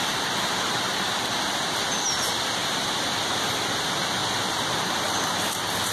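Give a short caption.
Steady, even hiss of outdoor background noise.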